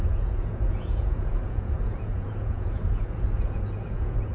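Outdoor background noise by a river: a steady rush with an uneven low rumble throughout.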